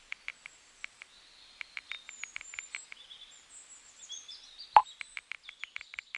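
Smartphone keyboard tap clicks in quick runs as a text message is typed, with one louder message pop a little past halfway. Faint bird chirps behind.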